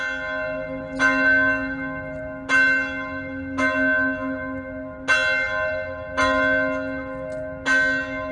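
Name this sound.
church bell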